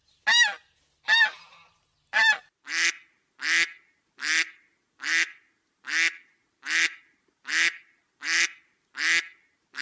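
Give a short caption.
Waterfowl calling over and over.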